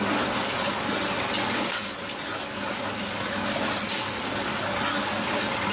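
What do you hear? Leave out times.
Steady rushing, water-like noise around large metal stock pots, with scattered short knocks of a ladle on metal.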